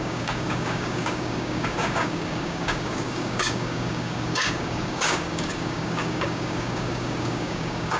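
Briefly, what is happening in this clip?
Birman cats scratching and batting at a cardboard box: irregular sharp scratches and taps, some single and some in quick clusters.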